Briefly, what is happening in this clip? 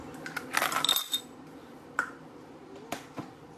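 Scattered light clicks and clinks of small hard objects being handled.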